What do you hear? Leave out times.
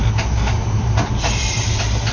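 Passenger train running, heard from inside the coach: a steady low rumble with irregular clicks of the wheels over the rail joints.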